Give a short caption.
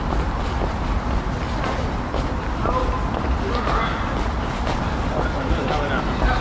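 Outdoor pedestrian-area ambience over a steady low rumble: the murmur of people talking around.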